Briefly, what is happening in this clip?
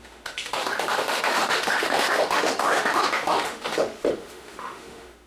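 An audience applauding.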